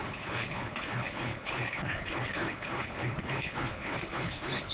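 Riser tube and head of a water deioniser vessel being twisted back and forth and pushed down into dry mixed-bed ion-exchange resin beads: faint, repeated scraping and crackling, a few strokes a second.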